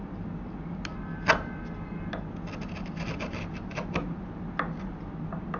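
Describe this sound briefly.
Bench chisel paring wood by hand: quiet scraping strokes broken by scattered sharp cutting clicks.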